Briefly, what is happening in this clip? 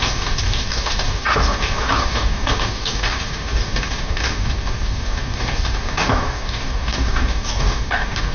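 Leftover oil in a frying pan, just used to fry tilapia, sizzling with the burner off, with occasional crackles.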